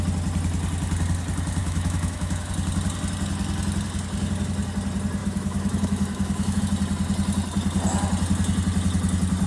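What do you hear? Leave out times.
2019 Can-Am Outlander ATV engine idling steadily.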